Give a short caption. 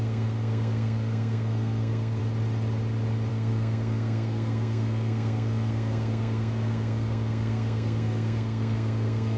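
Aerobatic plane's piston engine and propeller droning steadily in flight, heard from inside the cockpit: a constant deep tone with higher overtones.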